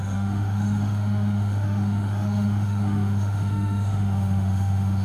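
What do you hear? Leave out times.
Caterpillar D6R XL bulldozer's diesel engine running steadily under work as the dozer pushes soil.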